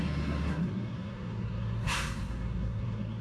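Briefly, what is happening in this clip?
Vehicle engine idling steadily, in several cut-together stretches that change in pitch and loudness.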